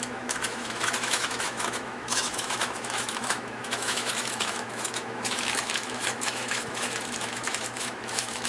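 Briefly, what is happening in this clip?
Aluminum foil crinkling and crackling without a break as it is rolled and crimped by hand tightly around a log of meatloaf.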